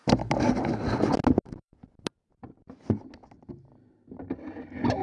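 Handling noise: a burst of scraping and rattling, then a few sharp clicks and knocks, then more scraping.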